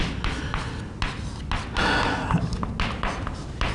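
Chalk writing on a chalkboard: a string of irregular sharp taps and short scratches as the chalk strikes and drags across the board.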